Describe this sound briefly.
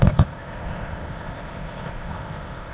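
Wind buffeting the microphone over water washing around a moored boat.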